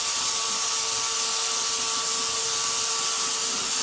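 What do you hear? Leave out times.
Chicago Electric finger sander (a narrow-belt electric file) running steadily while its sanding belt works a small wooden carving. It makes a constant high motor whine over a continuous hiss.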